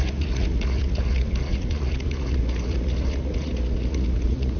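Spinning reel being cranked to bring in line after a break-off, giving faint rapid ticking over a steady low rumble.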